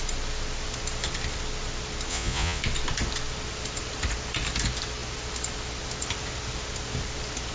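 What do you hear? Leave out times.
Computer keyboard keys tapped in irregular short runs, with a faint steady hum underneath.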